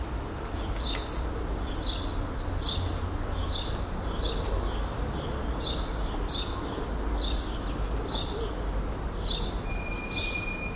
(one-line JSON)
{"title": "Ein Tag an meinem Fenster - 2020-04-01", "date": "2020-04-01 17:20:00", "latitude": "48.61", "longitude": "9.84", "altitude": "467", "timezone": "Europe/Berlin"}